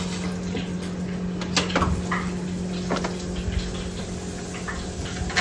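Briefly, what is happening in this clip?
Oven door opening and the wire oven rack pulled out, a metal sheet pan clinking and scraping on the rack.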